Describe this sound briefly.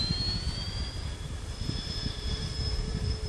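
Whine of a radio-controlled F-5 jet model's FMS 70 mm 12-blade electric ducted fan in flight.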